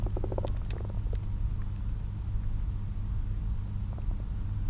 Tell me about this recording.
common frogs and common toads in a garden pond ... xlr sass on tripod to zoom h5 ... time edited extended unattended recording ...